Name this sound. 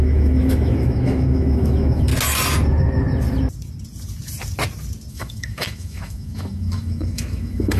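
eels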